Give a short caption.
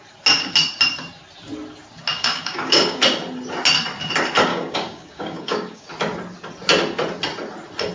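Metal clanking and knocking: a run of sharp metallic strikes with a ringing tone, thinning out to scattered knocks.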